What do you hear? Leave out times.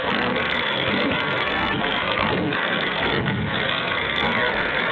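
Homemade gas turbine engine on a pocket bike running steadily and loudly: a continuous rushing noise with a faint high whine on top.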